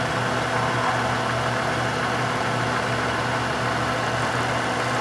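Milling machine spindle running steadily while an end mill takes a light finishing pass, about three thousandths deep, along the side of a laminated wood banjo neck blank: a steady machine hum with cutting noise.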